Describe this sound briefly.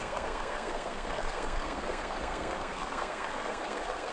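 Small creek running steadily: an even rush of flowing water.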